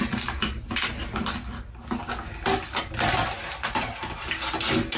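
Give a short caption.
Aluminum foil crinkling as it is pressed and folded by hand into a deeper bowl shape, in irregular crackles.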